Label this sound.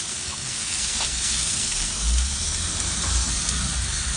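sizzling meat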